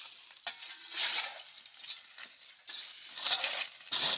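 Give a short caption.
Brittle coconut-shell charcoal clinking and crunching as it is dug out with a shovel and trodden under rubber boots.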